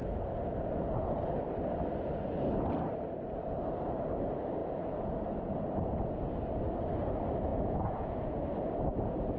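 Whitewater rapids rushing steadily around a kayak, heard from a camera on the boat, with wind buffeting the microphone.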